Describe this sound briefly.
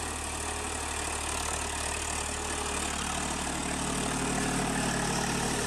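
Eicher 380 tractor's diesel engine running steadily as it pulls a rotavator through flooded paddy mud.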